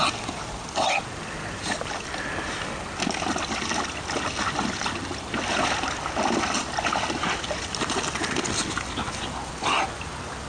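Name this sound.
dog splashing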